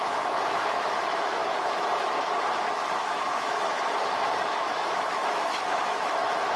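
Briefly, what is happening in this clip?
Car engine and road noise from inside the cabin, sped up fourfold so the drone sits high with little bass.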